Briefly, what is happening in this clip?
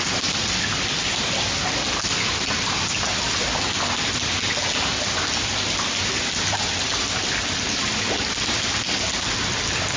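Steady rain falling on stone paving: a constant hiss dotted with many small ticks of individual drops.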